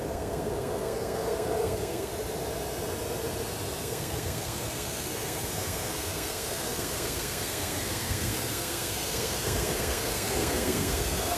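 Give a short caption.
A train running along the track, heard from inside the car: a steady rumble of wheels and carriage.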